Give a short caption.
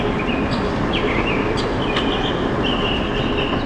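Bicycle riding along pavement.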